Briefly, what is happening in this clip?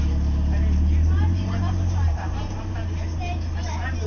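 Cabin sound of an Enviro400 MMC double-decker with a BAE hybrid drive on the move: a deep rumble with a whine that rises and falls several times as the bus speeds up and slows down.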